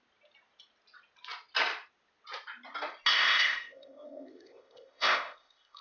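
Spatula knocking and scraping on a nonstick griddle pan as pancakes are lifted off: several sharp clatters, the loudest a little past halfway.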